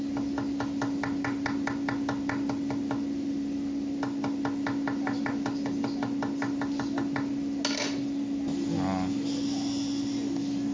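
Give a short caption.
Small hammer tapping rapidly and lightly on a thin 1 mm sheathed wire laid on a metal bench top, to crush the sheath for stripping.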